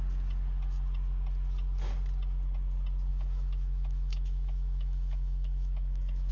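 Volvo truck's diesel engine idling steadily, heard from inside the cab, with faint scattered ticks over it.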